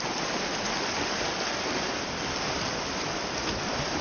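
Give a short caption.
River water rushing and splashing around a kayak's bow as it runs a riffle, a steady rush of noise throughout.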